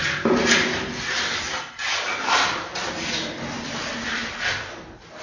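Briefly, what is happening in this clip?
Steel trowel scraping and rubbing over a freshly poured wet concrete countertop slab in repeated irregular strokes as the surface is smoothed.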